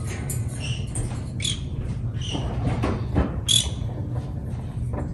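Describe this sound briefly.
A conure giving short, quiet chirps.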